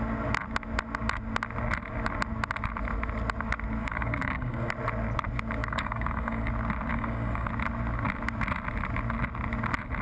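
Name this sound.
jet ski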